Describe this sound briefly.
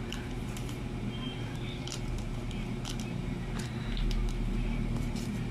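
A paper coffee sachet crinkling, with light scattered ticks as ground corn coffee is shaken out into ceramic cups. A steady low hum sits underneath.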